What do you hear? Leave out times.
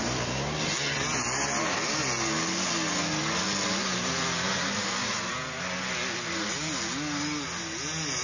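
Engine of a snow quad (an ATV fitted with front skis and rear tracks) revving up and down repeatedly as it rides.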